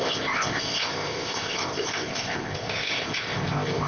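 Scattered sharp clicks and taps over a steady hum, with a second, lower hum coming in about halfway through.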